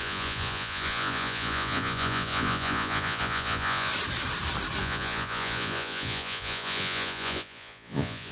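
Gloved hand scrubbing cleaning foam over the inside walls and floor of an oven, a steady rubbing made of many quick strokes. It stops abruptly about seven and a half seconds in, followed by two short knocks.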